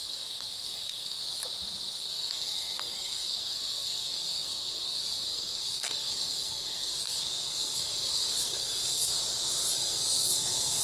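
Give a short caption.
Steady, high-pitched insect chorus running throughout, with a faint pulsing in its upper part.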